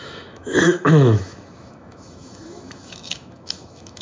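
A man's short murmured vocal sound, falling in pitch, about a second in, then a couple of faint clicks and a brief rustle near the end.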